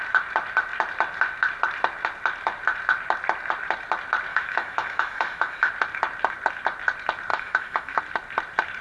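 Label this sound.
ticking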